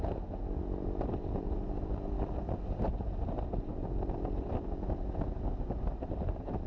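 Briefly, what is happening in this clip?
BMW R1200GS Adventure's boxer twin through an aftermarket SC Project GP exhaust, pulling through the gears: its note climbs in pitch and drops back at each upshift.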